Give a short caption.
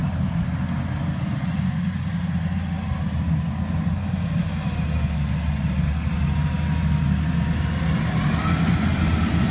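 A Mustang MTL325 compact track loader's diesel engine works under load as the machine pushes dirt, its note rising and falling. A fainter higher whine slides up and down over it.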